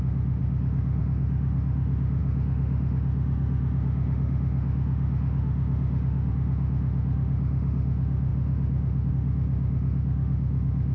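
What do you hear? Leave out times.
Car exhaust idling steadily through an Xforce 2.5-inch pipe and straight-through oval muffler.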